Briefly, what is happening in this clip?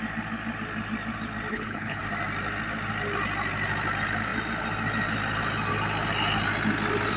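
New Holland 640 tractor's diesel engine running steadily under load while pulling a tine cultivator through the soil.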